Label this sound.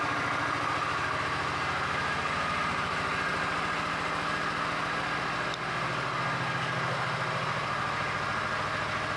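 motorcycle engine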